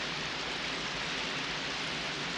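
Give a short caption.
Large waterfall pouring in a steady, dense rush of falling water that eases slightly in loudness later on.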